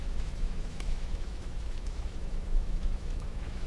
dale, Piramida, Slovenia - falling forest